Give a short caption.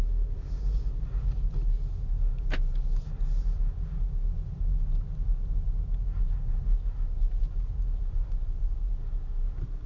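Cabin of a Kia Optima SW.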